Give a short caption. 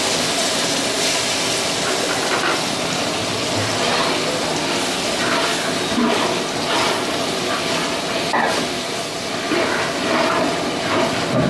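Tomato purée tipped into hot oil and onion masala in a large aluminium pot, setting off a steady sizzle as it fries. A metal ladle stirs it, knocking against the pot a few times.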